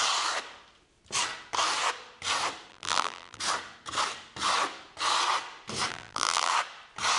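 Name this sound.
plastering trowel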